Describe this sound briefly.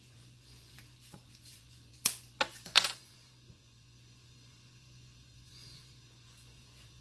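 Steel scissors snipping through a stiff plastic strip.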